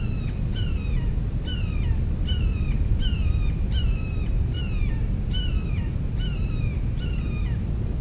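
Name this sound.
bird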